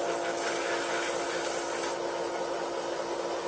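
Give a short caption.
A small power sanding tool runs steadily, grinding the tip of a knife pin flat.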